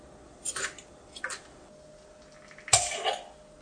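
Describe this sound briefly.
Water running from a kitchen tap into a sink, rinsing produce in a metal colander.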